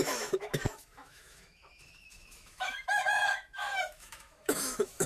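Chickens in a coop: a rooster crows once, a held call of about a second starting nearly three seconds in. Short, loud noisy sounds come near the start and again near the end.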